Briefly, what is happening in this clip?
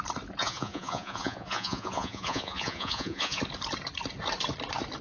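Pit bull eating and lapping a wet raw meal and watermelon smoothie from a bowl: a fast, irregular run of wet mouth clicks.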